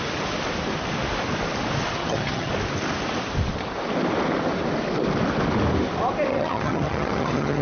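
Fast river current rushing and churning around an inflatable raft, with wind buffeting the microphone.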